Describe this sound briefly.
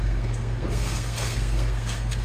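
Chopsticks clicking and scraping against a porcelain rice bowl in short, scattered taps, with close-up chewing, over a steady low hum.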